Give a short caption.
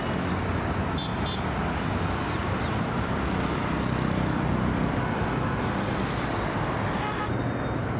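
Busy city street traffic: a steady din of passing cars, motorbikes and auto-rickshaws, with a few short horn toots.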